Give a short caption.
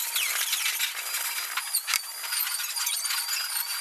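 Styrofoam being scraped and raked, a continuous high-pitched scratching squeal with several steady high tones running through it.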